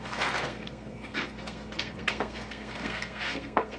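Crunchy chili-and-lime snack mix of corn nuts and broad beans being chewed: a run of irregular crisp crunches.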